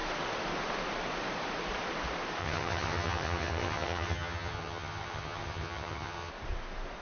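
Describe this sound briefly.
Small waterfall splashing over rocks into a forest stream: a steady rush of falling water.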